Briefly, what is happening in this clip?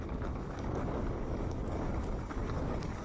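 Wind buffeting the microphone over the rumble of mountain bike tyres on a dirt and gravel trail during a fast descent. A few sharp clicks and rattles from the bike come over bumps.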